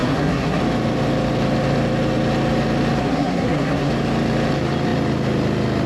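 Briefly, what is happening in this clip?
Motorcycle engine running steadily under way, with a steady rush of wind noise.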